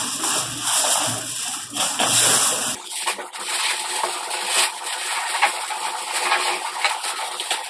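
Sheets of aluminum foil crinkling and rustling as they are handled and slid down inside a cardboard box, with scattered light taps.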